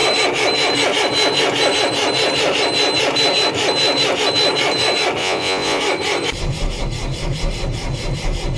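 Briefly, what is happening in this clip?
An Ashok Leyland tourist bus's low air-pressure warning beeper sounds in short beeps.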